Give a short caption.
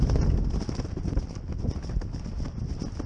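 Hoofbeats of a horse running across grass turf, heard from the saddle, as many dull knocks over a steady low rumble.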